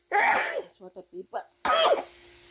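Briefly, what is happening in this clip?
Spices and aromatics sizzling in a black iron wok as a spatula stirs them.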